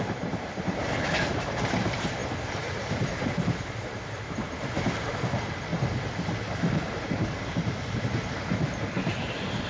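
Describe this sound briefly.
Quilon Express passenger coaches running at about 100 km/h through a station without stopping: a continuous rumble with the wheels clattering rapidly over rail joints and points.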